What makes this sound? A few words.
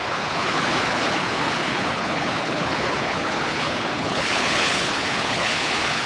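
ocean waves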